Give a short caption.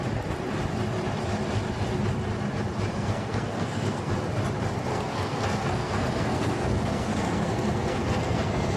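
City street traffic.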